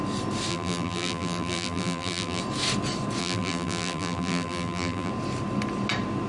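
Knife sawing through a cake's crumbly streusel topping, a quick run of crisp scraping crunches, about four or five a second, that stops about four and a half seconds in. A single sharp click follows near the end.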